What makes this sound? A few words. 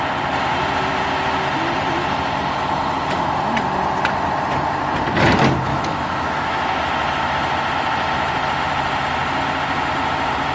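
diesel engine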